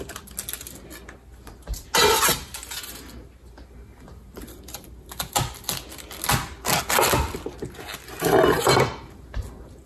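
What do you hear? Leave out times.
Chef's knife slicing through small savoy cabbage heads on a wooden cutting board: crunching cuts through the leaves and knocks of the blade on the board. These come in several short bursts with pauses between.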